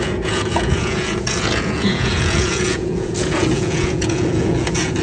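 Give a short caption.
A cloth being rubbed back and forth over a kitchen countertop, wiping it clean. The rubbing is continuous and scratchy and rises and falls with the strokes, with a steady low hum underneath.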